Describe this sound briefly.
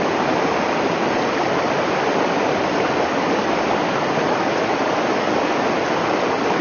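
Flowing water rushing steadily and evenly, with no breaks or separate splashes.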